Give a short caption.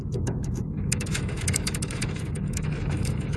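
Screwdriver tightening wires into the screw terminal block of a 12 V DC CCTV power supply box.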